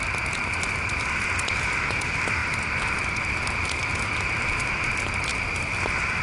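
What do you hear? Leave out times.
Night ambience of crickets chirring in a steady high chorus.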